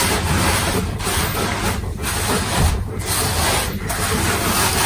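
Hands rubbing and scrubbing a malamute's soaked coat: a soft, steady wet rubbing that eases off briefly about once a second.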